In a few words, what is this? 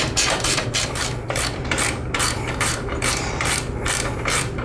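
ratchet wrench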